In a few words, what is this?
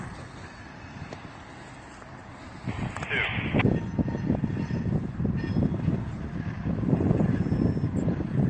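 wind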